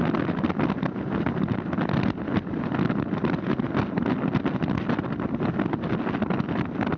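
Steady rumble of a moving vehicle, with wind buffeting the microphone and frequent short crackles.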